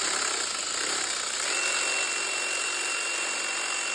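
Reciprocating saw running steadily with its blade cutting through white PVC pipe; a high steady whine joins the buzzing cut a little under halfway through.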